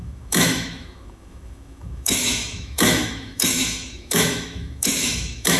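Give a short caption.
Solenoid door lock and its relay module clicking as the lock is switched on and off: seven sharp clicks.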